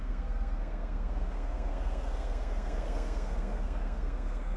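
Wind noise on the microphone of a moving bicycle: a steady low rumble of air rushing past.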